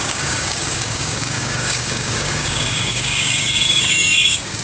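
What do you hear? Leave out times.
Stir-fry sizzling in a hot steel wok over a burner, with now and then a scrape or knock of the metal ladle. Motorbike traffic runs behind it.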